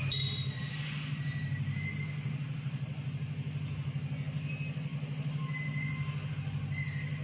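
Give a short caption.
A steady low hum with a fast, even pulsing, like a motor or fan running, under faint scratching of chalk on a blackboard as a drawing is made. Short high chirps come and go over it.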